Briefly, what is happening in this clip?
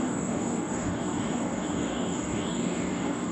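Steady high-pitched drone of an insect chorus in late-summer woods.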